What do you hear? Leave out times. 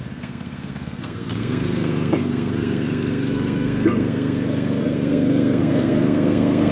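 Go-kart engine running as the kart is driven.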